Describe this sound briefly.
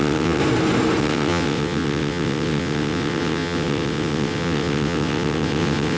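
Claas Lexion 560 combine harvester running.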